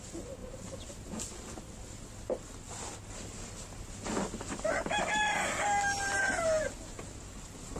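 A rooster crows once about halfway through, a drawn-out call of about two seconds that falls in pitch at the end. A little earlier there is a single sharp click.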